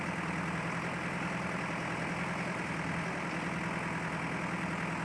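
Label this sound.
backhoe loader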